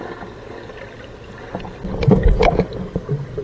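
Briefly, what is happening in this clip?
Underwater sound picked up by a camera submerged in an aquarium tank: muffled gurgling and moving water over a faint steady hum.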